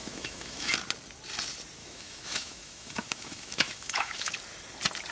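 Irregular sharp crackles and knocks, several seconds apart: firewood sticks shifted and burning under a wok on a stone campfire hearth.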